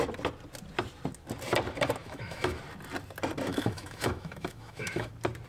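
Irregular clicks, knocks and light clattering of hand tools and parts being worked on the car's intake piping and its hose clamps.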